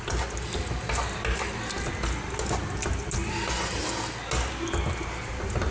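Wooden spatula stirring and scraping a thick chicken-and-flour white-sauce batter around a hot non-stick wok, in irregular soft scrapes and knocks, with a faint sizzle from the pan. The batter is being cooked down until it dries.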